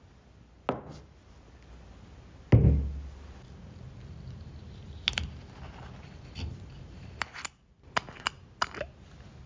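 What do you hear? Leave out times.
A part rubbed by hand back and forth on a sheet of sandpaper.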